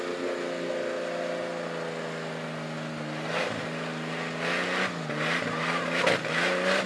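Jeep CJ engine held at high, steady revs while the stuck off-roader spins its wheels in a deep mud pit. From about three and a half seconds in, a rough, rushing noise comes and goes over the engine, and the engine note sags briefly twice as it takes load.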